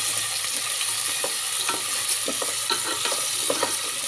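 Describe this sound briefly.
Pounded onion, garlic, ginger, chilli and lemongrass paste hitting hot oil in a metal pot: a sudden loud sizzle that slowly dies down as it fries until fragrant, with the scrape and knock of a wooden spatula stirring it.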